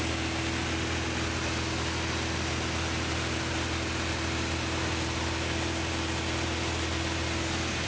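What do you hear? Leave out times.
Piper Turbo Arrow's turbocharged six-cylinder engine and propeller droning steadily in cruising flight, heard from inside the cabin.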